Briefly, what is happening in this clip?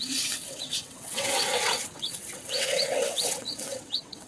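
Young chicks peeping.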